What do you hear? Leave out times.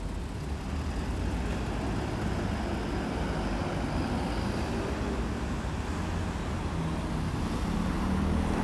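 Road traffic on a city street.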